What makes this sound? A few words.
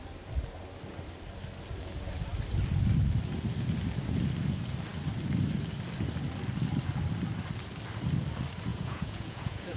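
horse hooves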